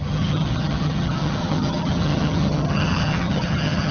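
Bumblebee buzzing in flight close to the microphone, a low steady hum over faint outdoor background noise.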